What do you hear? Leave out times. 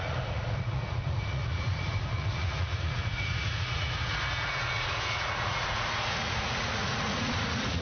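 Boeing 737-800's twin CFM56-7B turbofans spooling up to takeoff thrust.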